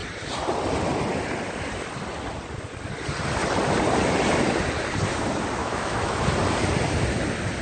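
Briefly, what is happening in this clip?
Small surf waves breaking and washing up a sandy beach.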